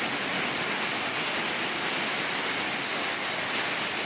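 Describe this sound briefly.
A waterfall's falling water: a steady, hissing rush with no surges or pauses.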